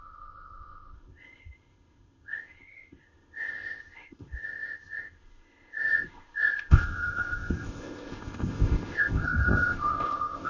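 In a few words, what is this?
whistling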